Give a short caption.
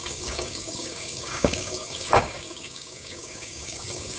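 Water trickling faintly.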